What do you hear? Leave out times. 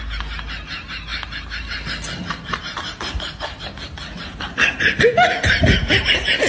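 A person laughing in quick, breathy snickers.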